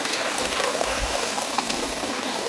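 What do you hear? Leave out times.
Small, shallow creek trickling and burbling over rocks: a steady water sound, with a few faint clicks scattered through it.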